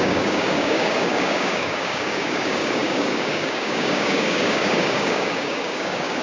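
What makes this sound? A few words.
surf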